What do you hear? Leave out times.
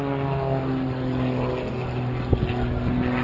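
Propeller-driven aerobatic airplane's engine droning steadily, its pitch shifting slowly as it climbs.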